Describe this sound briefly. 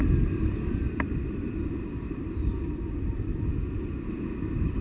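Wind buffeting a camera microphone in flight under a tandem paraglider: a steady low rumble.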